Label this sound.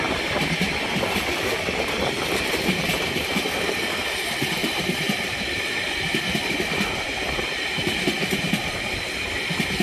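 train wagons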